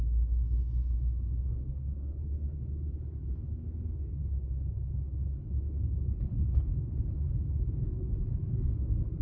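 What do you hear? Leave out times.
Inside the cabin of a 2006 Toyota Corolla with its 1.8-litre four-cylinder engine, the engine runs steadily while the car climbs a hill, mixed with road rumble and occasional light clicks and rattles. The engine is running without misfiring; the scan tool counts no misfires on any cylinder.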